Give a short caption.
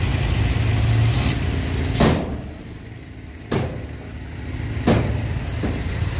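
Hyundai dump truck's diesel engine running steadily while the truck tips its bed to dump a load of soil.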